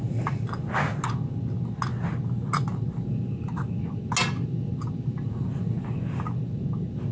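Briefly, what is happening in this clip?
Scattered clicks and light knocks of a die-cast 1/34 scale First Gear front-loader garbage truck model being handled and set down on carpet.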